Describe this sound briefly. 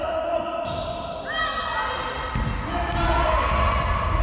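A basketball being dribbled and bouncing on a wooden sports-hall floor during play, with players' voices calling out. The sound echoes in the large hall.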